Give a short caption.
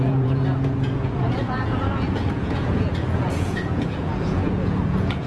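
Voices chattering over a steady low hum.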